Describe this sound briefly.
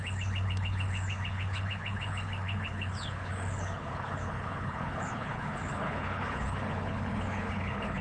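Light road traffic: a low engine hum and tyre noise.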